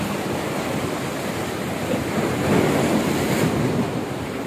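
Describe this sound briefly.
Sea surf washing in and out among the concrete tetrapods of a breakwater, with wind on the microphone.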